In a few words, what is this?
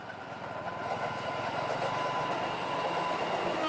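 train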